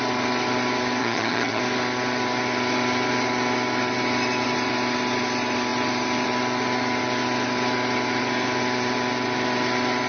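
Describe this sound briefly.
Meat-and-bone band saw running steadily, a constant motor hum with an even whine above it, as pieces of fish are fed through its blade and cut.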